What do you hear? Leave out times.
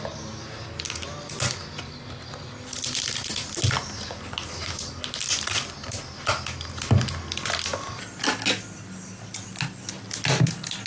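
A plastic yoghurt tub being opened by hand: scattered crinkles, crackles and clicks of its plastic lid and packaging.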